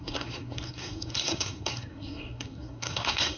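A plastic deli cup packed with paper towel being handled: scattered light plastic clicks and rustles, a few louder ones near the end.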